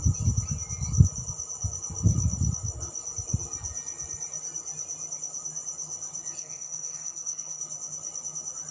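Crickets chirping in a steady, fast, pulsing high trill. A few low, muffled thumps and rumbles come in the first four seconds.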